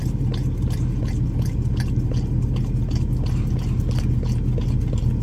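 A dog licking ice cream from a small plastic cup held in a hand: quick wet licks and smacks, a few a second. A steady low hum runs underneath.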